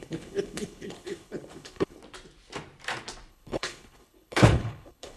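Footsteps as a series of light, irregular knocks, then a door shut with one loud, heavy thud about four and a half seconds in.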